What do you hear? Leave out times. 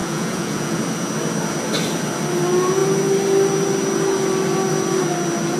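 Light-rail car's onboard ventilation and equipment running with a steady hum and whoosh while stopped at a station.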